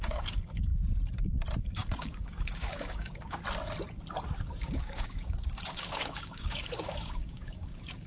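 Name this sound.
water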